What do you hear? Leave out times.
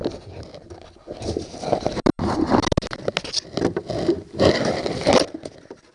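Handling noise from hands and tools working in the cramped hull space under a boat's bow: irregular scraping and rustling, with a few sharp clicks.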